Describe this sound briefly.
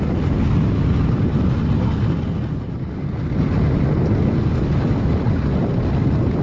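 Passenger tour boat's engine running steadily under way, with wind rushing over the microphone.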